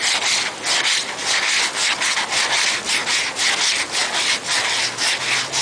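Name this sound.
trading cards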